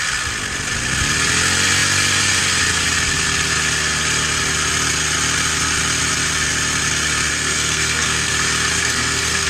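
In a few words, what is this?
motorized bicycle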